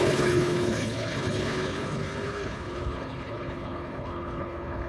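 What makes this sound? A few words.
drag car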